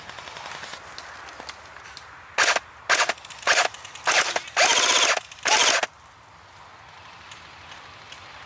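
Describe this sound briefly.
Airsoft rifles firing on full auto.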